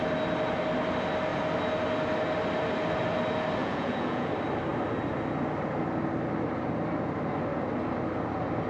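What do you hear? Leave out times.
Axelson engine lathe turning a steel bar held in a four-jaw chuck at about 628 RPM under hand feed, cutting without chatter even though the work stands over a foot out from the spindle bearings.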